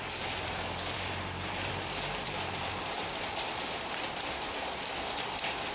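Steady hiss of rain on the metal roof of an indoor arena, with a low hum underneath that stops about three seconds in.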